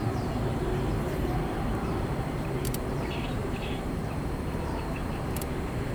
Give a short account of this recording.
At level crossing, Birds, Train traveling through, The weather is very hot, Zoom H2n MS+XY